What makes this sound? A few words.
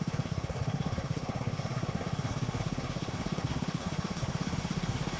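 lawn mower engine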